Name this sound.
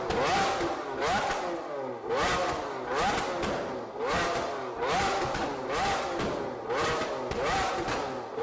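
car exhaust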